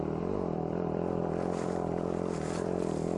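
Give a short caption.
Yamaha Serow 250's air-cooled single-cylinder engine running at steady low revs.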